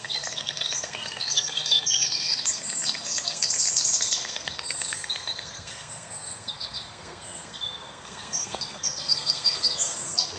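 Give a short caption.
Small songbirds singing and calling together: a dense mix of high chirps and quick trills over a steady background hiss.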